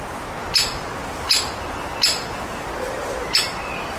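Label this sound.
woodpecker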